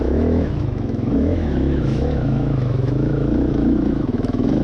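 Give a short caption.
Dirt bike engine running hard on a trail ride, its pitch stepping up and down with throttle and gear changes.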